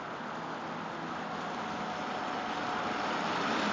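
A car driving toward the listener on a wet road, the hiss of its tyres on the wet asphalt growing steadily louder.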